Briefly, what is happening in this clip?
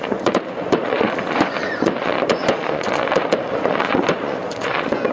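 Fireworks display.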